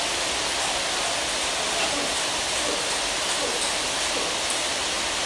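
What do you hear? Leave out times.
A steady, loud rushing hiss with faint voices underneath.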